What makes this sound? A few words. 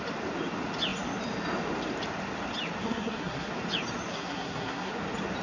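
bird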